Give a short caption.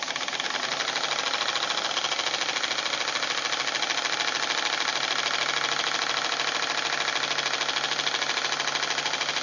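Model steam engine running fast on live steam: a rapid, even mechanical clatter with steam hissing.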